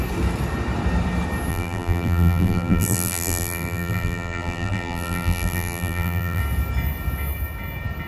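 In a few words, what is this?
passenger train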